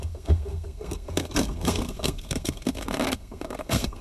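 Gloved hands working a plastic fuel pump module down into the fuel tank opening: irregular scraping, rustling and light plastic knocks.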